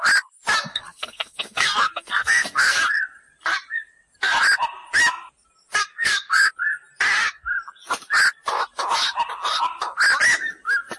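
Black-crowned night herons calling: short, loud calls in quick succession, broken by a few brief pauses.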